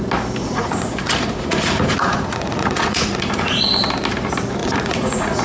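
Baby African grey parrot pecking at seed mix in a metal dish: faint, irregular light clicks and taps of its beak against the dish and seeds, with a brief high squeak about three and a half seconds in.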